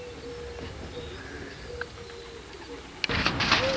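A dove cooing, a repeated phrase of a long coo set between short ones, coming about every two seconds. Near the end a loud rustling noise sets in and covers it.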